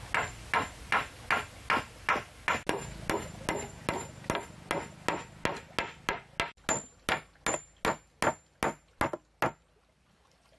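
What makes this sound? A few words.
tool strikes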